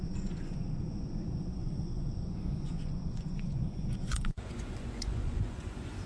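Steady low background rumble with a faint, thin, steady high hum. A few sharp handling clicks come about four seconds in, where the sound briefly cuts out, and the high hum is gone afterwards.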